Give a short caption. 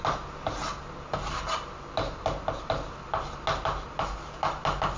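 Chalk writing on a chalkboard.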